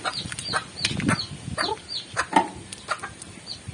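Chickens in the background: a steady string of short, high peeps that fall in pitch, a few each second, with a few lower clucks among them.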